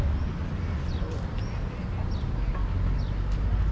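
Small birds calling with short, high, falling chirps about twice a second over a steady low outdoor rumble.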